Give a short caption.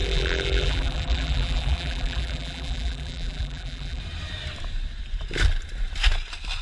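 Wind buffeting a helmet-mounted camera while a motorcycle rides at speed, its engine running underneath.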